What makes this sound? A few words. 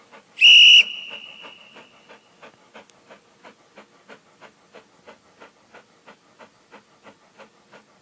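dog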